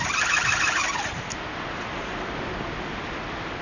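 A steady rushing background noise with no clear source. There is a faint pitched sound in the first second, and a brief click about one and a half seconds in.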